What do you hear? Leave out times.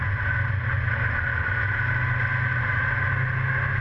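Dirt-track race car's engine running loud and steady, heard from inside the open cockpit.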